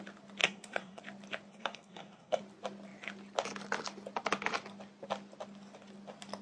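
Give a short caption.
Close-miked chewing of slate pencil pieces: a steady run of irregular, sharp, gritty crunches as the chalky sticks break between the teeth.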